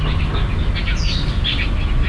空軍廿二村, North Dist., Hsinchu City - Under the big banyan tree
Under the big banyan tree, Baseball sound, The sound of birds, Binaural recordings, Sony PCM D100+ Soundman OKM II